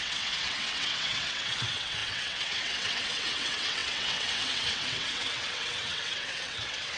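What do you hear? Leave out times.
G scale model handcar's small electric motor and gears whirring steadily as it runs along the track, with a few faint clicks.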